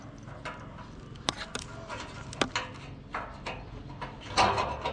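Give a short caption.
Plastic cable ties ratcheting as they are zipped tight around a bundle of fiber-optic drop cables, among scattered clicks and knocks of the cables being handled. The sharp sounds are spread out.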